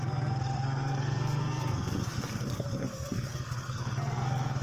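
Motorcycle engine running at low road speed over a muddy, rutted dirt road; its note eases off briefly a couple of seconds in, then steadies again.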